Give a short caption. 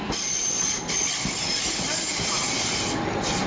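Transport for Wales passenger train running past along a station platform: a steady rumble of wheels on rail.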